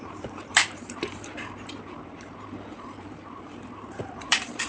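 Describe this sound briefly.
Close-up mouth sounds of eating cooked river snails: irregular sharp smacks, sucks and clicks as the snail meat is sucked and chewed, over a faint steady hum.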